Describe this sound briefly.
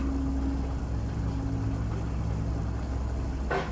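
Tomato-based stuffing sauce simmering in a pan on a gas burner.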